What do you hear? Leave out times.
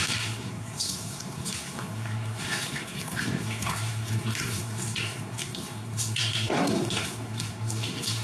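Tap water running and splashing in a bathroom sink as a kitten is rinsed by hand.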